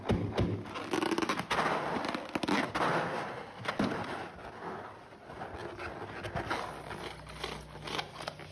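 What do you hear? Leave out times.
Balloons and slime being handled and worked: sticky crackling, clicks and scraping come in quick runs.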